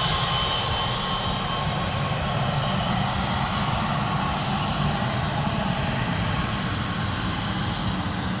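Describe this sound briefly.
Fokker 70 jet airliner taxiing along the runway, its twin rear-mounted Rolls-Royce Tay turbofans giving a steady whine over a low rumble. The sound fades gradually as the aircraft moves away.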